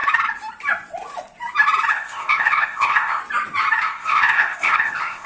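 Domestic turkey toms gobbling again and again, one rattling gobble after another with hardly a break.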